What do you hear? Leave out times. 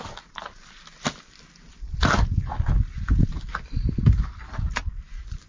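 Scattered knocks, clicks and scrapes of stones and earth being worked by hand and shovel.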